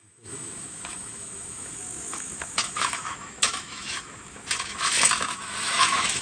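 After a near-silent first moment, a steady high chirring of insects fills the background. From about two and a half seconds in come several sharp clicks and short scraping sounds as steel swords and bucklers meet and bind.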